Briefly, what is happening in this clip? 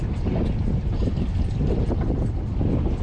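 Gale-force wind buffeting the microphone aboard a small boat: a loud, steady low rumble.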